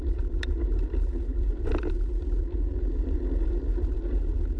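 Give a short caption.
Steady wind buffeting on the microphone and tyre rumble from a bicycle riding along a paved trail.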